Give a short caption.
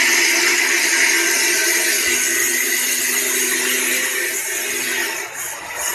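Handheld angle grinder with a cut-off disc cutting through a 304 stainless steel rod: a steady, high grinding hiss over the motor's hum.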